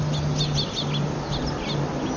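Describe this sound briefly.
Small birds chirping.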